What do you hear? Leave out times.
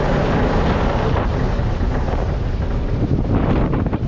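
Wind buffeting the microphone: a loud, steady rumbling rush.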